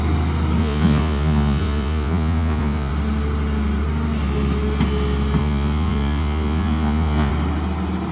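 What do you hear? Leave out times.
Doosan DX225LC crawler excavator's diesel engine running steadily as it digs, with a low drone and a steady high whine.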